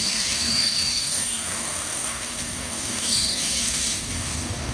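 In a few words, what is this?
freight train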